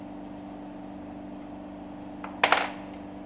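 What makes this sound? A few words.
metal screws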